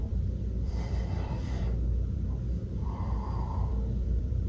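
A man breathing slowly in and out while exercising, with soft breaths about half a second in and again near the end, over a steady low rumble.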